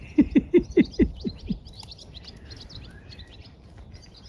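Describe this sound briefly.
Small birds chirping now and then, with soft rustling and clicks as puppies play on and tug at a plastic shopping bag.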